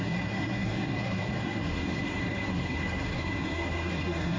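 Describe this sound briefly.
Steady hum and hiss with a thin, constant high tone, unchanging all along.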